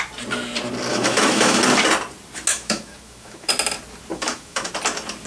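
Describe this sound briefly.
Vintage Singer 503A Rocketeer sewing machine stitching heavy pack cloth to a zipper in short stop-start runs.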